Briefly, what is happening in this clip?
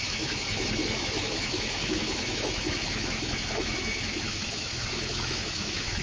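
Fuel-injected PCM 6.0L V-8 inboard in a 1955 Chris-Craft Continental running steadily amid a constant rush of water.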